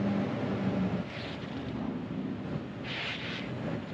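Lexus GX460's 4.6-litre V8 running just after being started, as the SUV is rolled backward and forward to settle its suspension, with two short bursts of hiss about a second and three seconds in.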